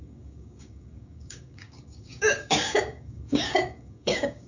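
A boy coughing three times, with a grimace, after sniffing red fox urine lure; the first half is quiet apart from faint handling of the bottle.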